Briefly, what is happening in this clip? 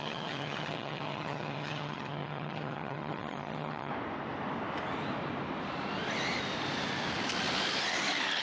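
Arrma Felony RC car with a Castle 1717 brushless motor on an 8S battery, running fast on asphalt.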